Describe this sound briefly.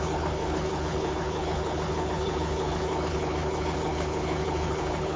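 Large insert face mill on a CNC mill taking a heavy, .300-inch-deep cut in 500 Brinell hardened steel plate: a loud, steady machining hum with a fast, even rattle of the inserts striking the steel.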